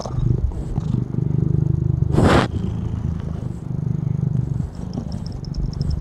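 Domestic cat purring right at the microphone: a steady low rumble, with one brief loud whoosh about two seconds in.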